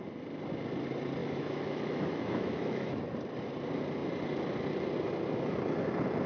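Motorcycle, a Bajaj Pulsar NS200, running steadily under way, with road and wind noise. The sound swells about half a second in and then holds.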